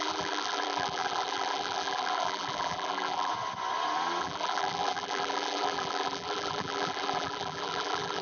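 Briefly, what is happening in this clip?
Small electric motor and gear train of a 1/10-scale RC Unimog U423 running, with a steady high whine and a pitch that rises and falls as the speed changes.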